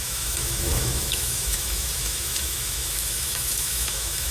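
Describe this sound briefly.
Sliced onions sizzling and crackling in hot oil in a stainless steel frying pan, with a spoon stirring them and a few louder clicks against the pan.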